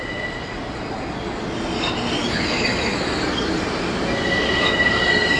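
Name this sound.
train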